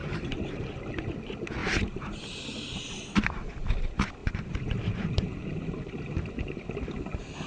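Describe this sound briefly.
Scuba diver breathing through a regulator underwater.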